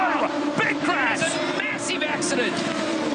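Aussie Racing Cars' engines running flat out on the straight in a TV broadcast mix, with a steady engine tone. The sound drops out briefly just before the end.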